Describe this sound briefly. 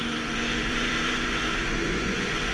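Two-stroke KTM 125 enduro motorcycle running at riding speed, its engine note stepping in pitch a few times, under heavy wind noise on the helmet microphone.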